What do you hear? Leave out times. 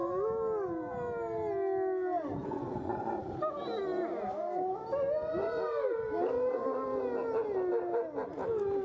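Several wolves howling together in a chorus: long overlapping howls at different pitches that rise and fall.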